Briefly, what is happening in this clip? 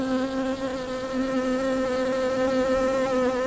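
Bee buzzing: a steady hum with a slight waver in pitch.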